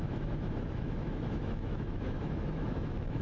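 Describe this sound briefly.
Steady road noise of a car cruising at highway speed, heard from inside the cabin: a constant low rumble of tyres and engine with rushing air.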